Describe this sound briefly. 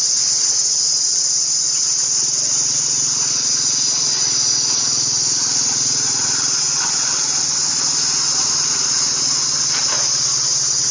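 Steady, high-pitched drone of an insect chorus of crickets or cicadas, unbroken throughout.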